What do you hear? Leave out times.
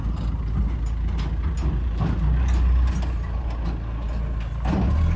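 A backhoe loader's diesel engine runs steadily at low revs.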